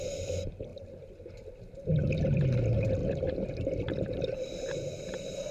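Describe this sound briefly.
Scuba diver breathing through a regulator underwater.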